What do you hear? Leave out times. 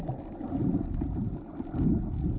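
Muffled underwater rumbling and gurgling of moving water picked up by a submerged camera, surging unevenly.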